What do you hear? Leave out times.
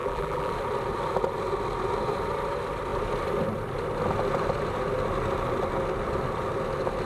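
Steady rush of airflow over the microphone of a camera mounted on a hang glider in flight.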